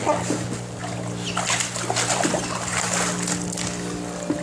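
A dog swimming in a pool while tugging on a toy, water splashing and sloshing in several short splashes, over a steady low hum.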